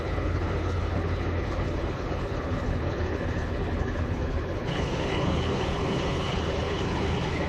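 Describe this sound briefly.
Bristol VR double-decker's Leyland 501 six-cylinder diesel heard from inside the bus while it is driven, with a steady low drone. A whine rises as the engine pulls and drops back at each gear change, several times over.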